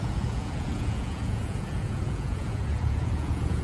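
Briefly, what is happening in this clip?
Steady road traffic noise from passing cars and pickup trucks, a continuous low rumble that swells slightly now and then.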